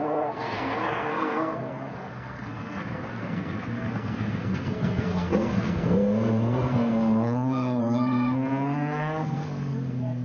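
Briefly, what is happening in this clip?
Rally car engine revving hard as the car comes down a cobbled stage.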